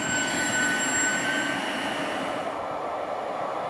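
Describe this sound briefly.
Regional electric multiple unit running close by along the platform, its wheels giving two steady high-pitched squeals over the rumble of the running gear.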